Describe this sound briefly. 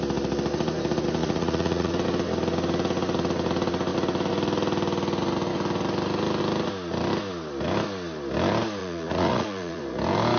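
Pioneer P61 chainsaw's two-stroke engine running on the bench while its carburettor is tuned.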